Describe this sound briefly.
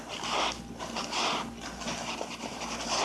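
Thin plastic dryer tube crinkling and rustling in irregular bursts as a ferret scrabbles about inside it and a hand plays at its mouth.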